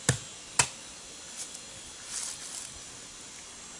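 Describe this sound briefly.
Machete blade chopping into the husk of a young golden coconut.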